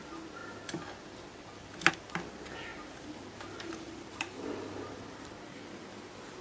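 A few faint, sharp clicks and taps of small hand tools against a circuit board during desoldering work, over a low steady hum. The loudest tap comes a little over one and a half seconds in.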